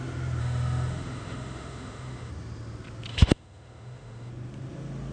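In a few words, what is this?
rumble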